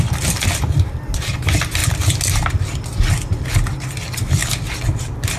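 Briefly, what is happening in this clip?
Plastic spoon stirring a wet egg and mayonnaise mixture in a stainless steel bowl: irregular scraping and wet clicking against the metal.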